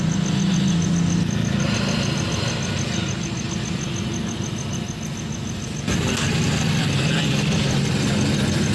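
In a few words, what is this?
engine rumble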